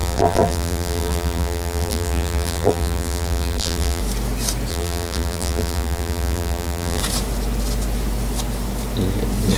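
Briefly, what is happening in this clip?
Small clicks and taps of hand work with needle-nose pliers and a foam piece on an earphone, over a steady low electrical hum.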